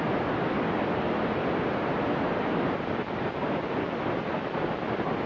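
Steady rushing hiss from a 2-metre FM amateur radio receiver, with the squelch open between transmissions. It starts abruptly the moment the last station unkeys.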